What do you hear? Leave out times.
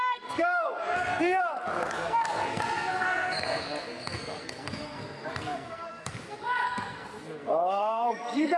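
Basketball game sound in a gym: the ball bouncing on the hardwood, sneakers squeaking during play, and crowd voices echoing around the hall.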